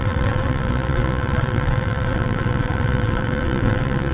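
Motorcycle engines idling steadily, with a thin steady whine held over the low rumble.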